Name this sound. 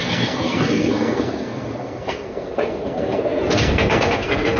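roller coaster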